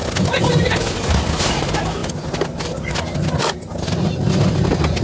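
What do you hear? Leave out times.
A screwdriver and hands working on the plastic back cabinet of a Philips CRT television as it is unscrewed and opened: scattered clicks, ticks and knocks.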